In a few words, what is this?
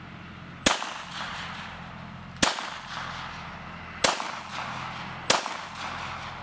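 pistol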